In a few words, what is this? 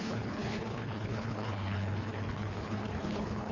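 drone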